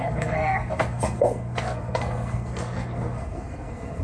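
A small dog digging and pawing at a fabric cushion bed, making short scratching and rustling sounds, the loudest about one and a half seconds in. A brief voice-like sound comes near the start, over a steady low hum that stops about three seconds in.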